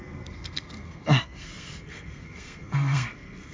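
A man's short non-speech vocal sounds: a sharp gasp-like sound falling in pitch about a second in, and a brief low hum-like grunt near the end, over steady background noise.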